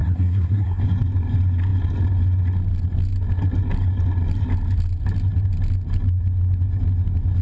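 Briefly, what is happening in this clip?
Steady low rumble of riding noise picked up by a camera mounted on a moving bicycle's frame.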